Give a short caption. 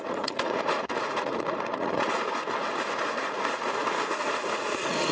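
Off-road vehicle driving over a rough stony track, heard from inside the cabin.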